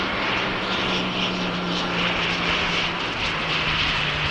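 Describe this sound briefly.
ATR 42-500 twin turboprop arriving. Its propellers and engines drone steadily, with a low tone that slowly falls in pitch.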